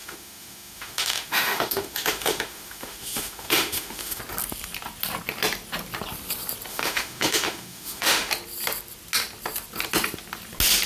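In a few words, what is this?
screwdriver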